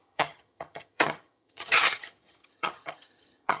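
A deck of cards being shuffled by hand: a string of brisk, irregular papery bursts, the longest and loudest about two seconds in.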